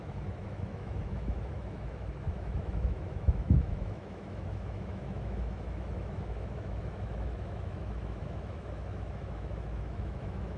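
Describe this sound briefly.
Steady low rumbling background noise with no clear pitch.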